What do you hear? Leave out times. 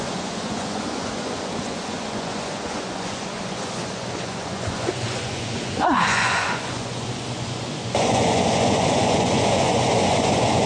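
Rushing water of a small woodland stream and waterfall, in several takes that change level abruptly.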